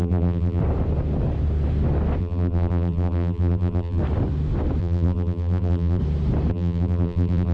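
Wind buffeting the microphone on the deck of a moving passenger ferry, over the steady low drone of its engines and the rush of water along the hull.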